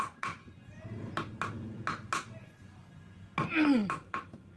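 A big knife chopping dried coconut-husk fibre on a wooden block: sharp knocks of the blade hitting the wood, mostly in quick pairs, each with a short ring. A brief grunt-like vocal sound about three and a half seconds in.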